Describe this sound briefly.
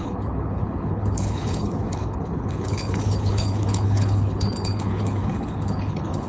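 Metal climbing hardware, carabiners and gear on a harness, clinking and jingling in scattered small clicks over a steady low rumble.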